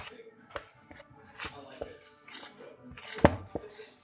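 Hands mixing bread ingredients in a plastic mixing bowl: a run of short scraping and rustling strokes, with a sharp knock against the bowl about three and a half seconds in.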